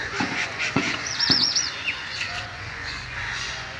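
A small bird calling a quick run of four high, looping chirps about a second in. A few light clicks come from handling the extinguisher's metal valve head.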